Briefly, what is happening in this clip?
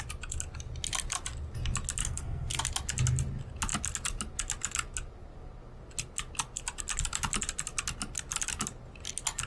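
Continuous fast typing on a Rakk Lam-Ang Pro mechanical keyboard fitted with Kailh Box White clicky switches.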